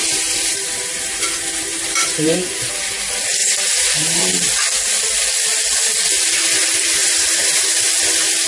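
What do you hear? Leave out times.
Beef steaks sizzling steadily in hot olive oil in a frying pan as they are laid in, with a few sharp clicks.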